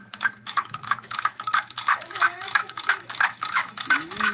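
Pennies and a stirring rod clinking against a glass beaker as the pennies are stirred in a salt-and-vinegar solution to clean them: a rapid, steady clicking, several clinks a second.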